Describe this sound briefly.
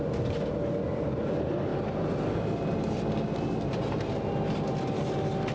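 Vehicle engine and road noise, a steady drone with a low rumble underneath.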